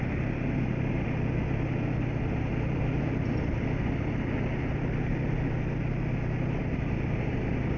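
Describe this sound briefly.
Vehicle engine and road noise heard from inside the cabin while driving.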